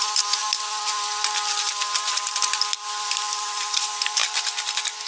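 A spade digging and scraping through loose soil in repeated sharp scrapes and clicks, over a steady buzzing hum.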